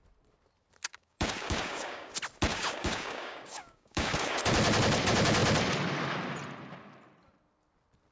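Gunfire: several single shots with echo starting about a second in, then a long rapid burst of automatic fire about halfway through that dies away over a couple of seconds.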